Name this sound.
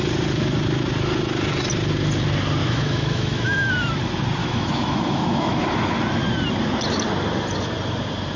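road traffic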